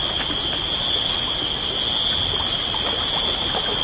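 Steady high-pitched insect chorus, a continuous unbroken trill, with faint scattered ticks.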